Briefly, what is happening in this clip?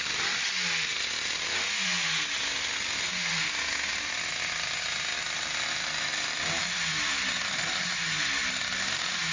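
Suzuki RG 500's two-stroke square-four racing engine running on a stand.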